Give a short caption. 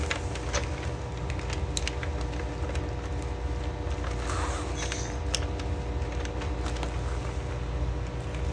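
White plastic parts of a fan humidifier clicking and knocking as they are handled.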